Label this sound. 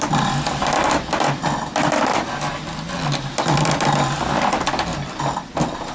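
electric unicycle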